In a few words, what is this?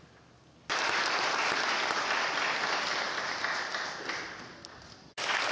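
applause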